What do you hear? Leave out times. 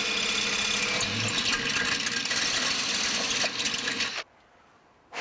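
Cordless drill boring a hole through the motorcycle pannier wall.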